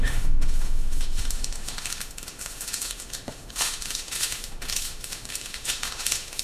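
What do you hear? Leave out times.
Black foil wrapper of a 2014 Panini Black Gold football card pack being torn open and peeled by hand, a dense crinkling and crackling of thin foil.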